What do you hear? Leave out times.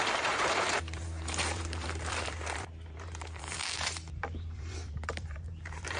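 Garden soil poured from a plastic bag onto a layer of straw, with the bag crinkling and rustling and the soil sliding out.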